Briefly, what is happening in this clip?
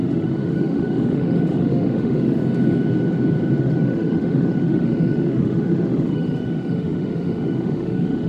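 Cabin noise of a Boeing 737-700 in flight: the steady roar of its CFM56-7B turbofan engines and the airflow.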